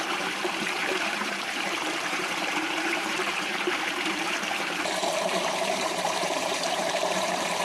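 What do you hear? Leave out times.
Small mountain stream trickling and splashing over rocks in a thin cascade, a steady rush of running water.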